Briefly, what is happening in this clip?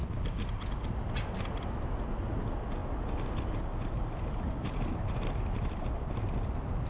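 Riding a bicycle, with a steady low rumble of wind and tyres and frequent short clicks and rattles from the bike.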